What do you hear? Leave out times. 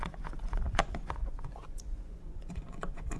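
A small screwdriver driving and snugging the screws that hold a gauge's aircore motor into a plastic instrument cluster: a run of irregular small clicks and taps.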